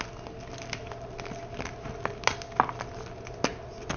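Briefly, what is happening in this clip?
Hands crushing dyed chalk blocks into loose powder.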